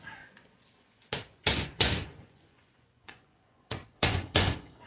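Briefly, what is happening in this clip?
Claw hammer striking a crescent wrench held against a bent metal storm-door hinge, bending it back into place: three quick sets of three metal-on-metal blows.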